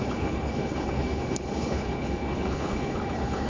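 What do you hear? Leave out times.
Airliner cabin noise in flight: a steady deep rumble of the engines and airflow, with a faint steady whine above it.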